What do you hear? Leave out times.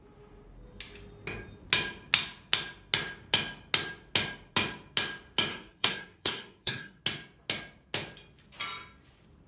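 Hand hammer striking steel on an anvil, with a clear metallic ring to each blow.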